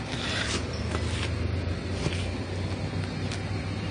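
A steel hitch pin being handled against a tractor drawbar, with faint rustling and light scraping over a steady low hum.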